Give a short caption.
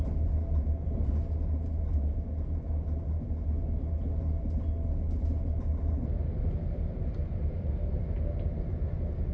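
Steady low rumble and a faint steady drone inside the passenger saloon of a moving diesel multiple-unit train.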